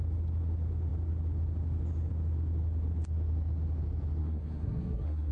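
Car engine and tyre drone heard inside the cabin while driving through a road tunnel: a loud, steady low rumble. One sharp click about three seconds in, and the drone shifts slightly near the tunnel exit.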